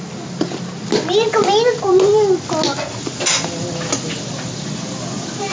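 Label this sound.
child voice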